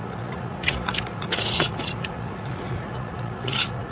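Small metal binder clips being picked up and handled: a few light clicks about a second in, a brief scraping rustle just before two seconds and another near the end, over a steady low hum.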